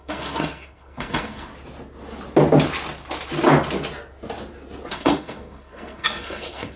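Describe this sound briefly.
Rustling of plastic and paper packing wrap and cardboard boxes being handled.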